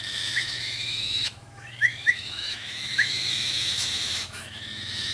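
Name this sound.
falcon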